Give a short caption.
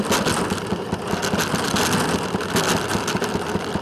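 Small engine of a rail motorcar running steadily as it travels along the track, with the wheels clattering on the rails throughout.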